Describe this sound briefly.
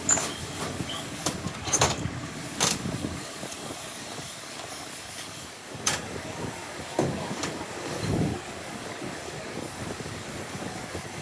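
Scattered metal clinks and knocks of hand tools on an excavator's hydraulic control valve block as it is worked on with a hex key and wrenches, over a steady low rumble of workshop background noise.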